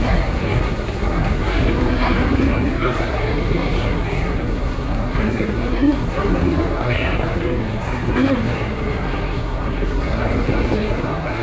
East Nanjing Road Station - walking in the Station
walking in the Station, Transit station, The crowd, Binaural recording, Zoom H6+ Soundman OKM II